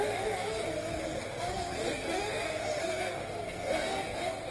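Several 1/8-scale nitro RC buggies racing, their small two-stroke glow engines whining high and revving up and down constantly, many pitches overlapping as the cars accelerate and brake around the track.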